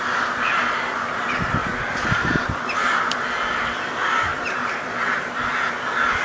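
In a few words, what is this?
crow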